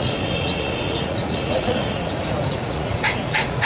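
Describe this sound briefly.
Steady background din of a small, busy eatery, a low rumble of fans, people and street traffic.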